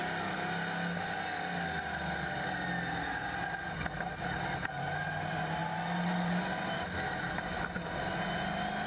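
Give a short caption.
The Chevrolet ZZ4 small-block V8 of a Camaro Cup race car, heard from inside the cockpit, running hard under racing load. It is loud, and its pitch rises and falls as the revs climb and drop.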